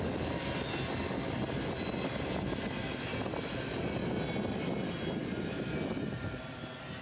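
Double-stack container well cars of a freight train rolling past on the rails: a steady rumble and rattle of steel wheels and cars. It drops off about six and a half seconds in as the last car goes by.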